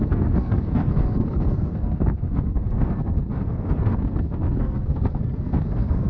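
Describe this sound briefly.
Wind rushing over the microphone of a mountain bike's camera during a fast descent on a dirt trail, with the rumble of the tyres and many knocks and rattles of the bike over bumps.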